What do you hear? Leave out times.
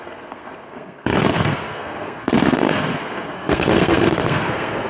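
Daytime aerial fireworks bursting.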